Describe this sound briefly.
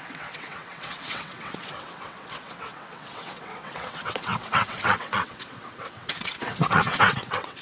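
A dog panting on a walk.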